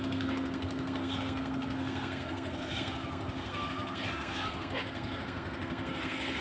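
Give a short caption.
A motor running with a constant, steady hum over a background of machine noise.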